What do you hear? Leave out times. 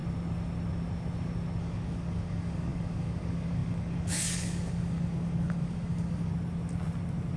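Semi truck's diesel engine idling steadily.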